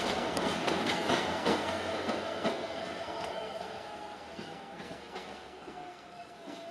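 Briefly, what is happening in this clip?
GM-engined class 65 diesel-electric locomotive running light.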